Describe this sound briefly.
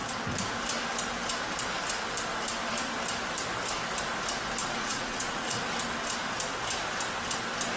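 Mechanical laboratory stopclock ticking steadily and rapidly as it times the run, with a faint background hum and a couple of soft knocks.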